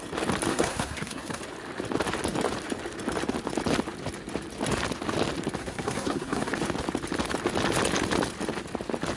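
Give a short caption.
Mountain bike rolling fast over a dirt trail strewn with leaves: tyres crunching over the ground and the bike rattling continuously over the bumps.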